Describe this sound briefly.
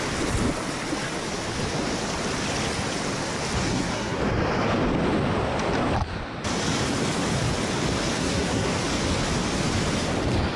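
Loud rushing of whitewater rapids around a kayak running down a river, mixed with splashing from paddle strokes.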